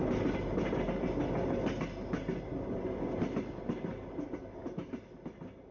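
A railway train running, its wheels clattering over the rails, fading out gradually.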